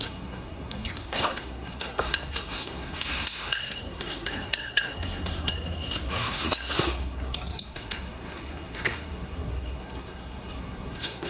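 Chopsticks clinking and scraping against a ceramic bowl as the last rice is scooped up: an irregular run of sharp clinks, some leaving a short ring from the bowl, busiest in the middle.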